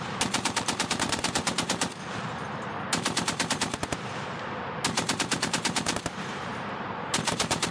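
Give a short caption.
Belt-fed machine guns, among them the M249 light machine gun, firing about a dozen short bursts of automatic fire. The report lingers between bursts.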